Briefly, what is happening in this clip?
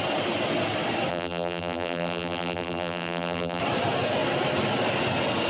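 Aluminium melting furnace running: a steady, loud rushing noise that doesn't let up.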